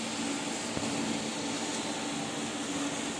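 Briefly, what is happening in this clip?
Pan mixer of a fly ash brick machine running: heavy rollers and a scraper turning through damp fly ash mix. It gives a steady machine hum over an even rough noise.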